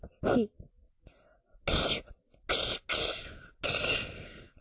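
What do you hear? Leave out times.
A person making wordless vocal noises.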